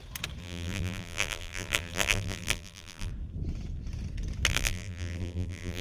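Scattered single cracks of airsoft gunfire, a few irregularly spaced shots with a tight pair about four and a half seconds in, over a low, steady rumble.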